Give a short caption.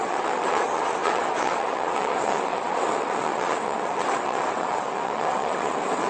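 81-723.1 metro car running at speed, heard from inside the car: a loud, steady rumble of wheels and running gear.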